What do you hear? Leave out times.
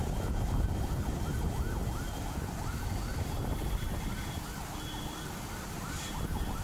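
Strong wind buffeting the microphone over heavy rain.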